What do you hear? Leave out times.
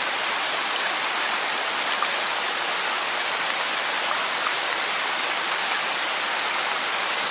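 Heavy rain falling steadily on a paved street: a dense, even hiss with scattered close drop ticks, unchanging throughout.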